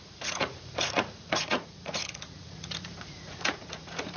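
Ratchet wrench with a 13 mm socket clicking in short, slightly irregular strokes, about two a second, as it loosens the battery hold-down bolt.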